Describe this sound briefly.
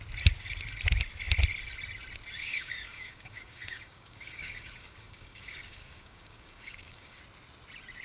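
A few sharp knocks.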